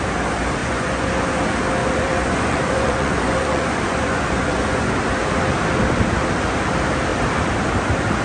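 Car-wash tunnel equipment running: high-pressure water spray hissing and cloth wrap brushes spinning against a car, a steady wash of noise with a faint steady whine under it.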